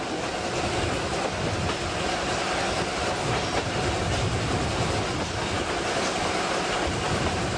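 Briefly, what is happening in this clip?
Narrow-gauge (760 mm) train heard from an open passenger coach, its wheels running over the rails with a steady rolling noise and clickety-clack.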